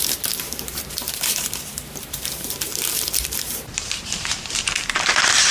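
Brown paper bag crinkling and rustling as it is folded and creased by hand, with crisp crackles throughout and a louder stretch near the end.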